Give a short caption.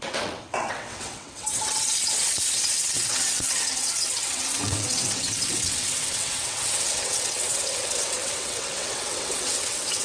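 Minced garlic frying in hot oil in a metal wok.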